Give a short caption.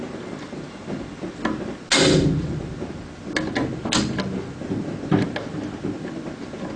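Full-metal rubber band gun's trigger mechanism clicking as it is worked.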